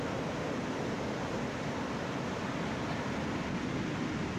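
Heavy ocean surf: large waves breaking and whitewater rushing shoreward, a steady, unbroken wash of noise.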